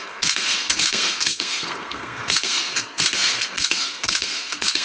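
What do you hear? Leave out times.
Ruger 10/22 semi-automatic rifle firing 40-grain subsonic .22LR rounds.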